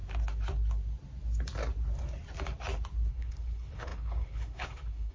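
Plastic photocard binder sleeves crinkling and rustling as binder pages are turned, with scattered short clicks and taps over a steady low hum.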